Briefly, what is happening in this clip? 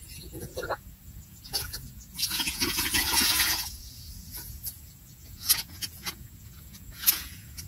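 Plastic pesticide bottles, sachets and packets being handled: faint scattered clicks and rustles.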